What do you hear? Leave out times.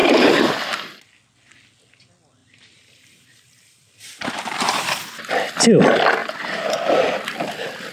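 Riding noise from a mountain bike going down a dirt jump line: wind rushing over the camera microphone with tyres running on dirt.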